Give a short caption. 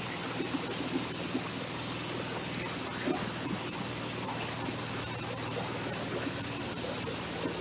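Kubota single-cylinder diesel engine running steadily, driving a corn husker-sheller, with a steady rushing noise from the machine over the engine's even hum.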